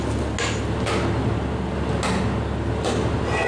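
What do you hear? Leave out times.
Spatula knocking and scraping against a stainless steel mixing bowl while stirring buttercream.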